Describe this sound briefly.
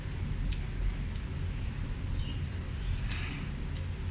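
Fine-liner pen writing on paper: faint scratches and small ticks of the nib, scattered and irregular, over a low steady hum.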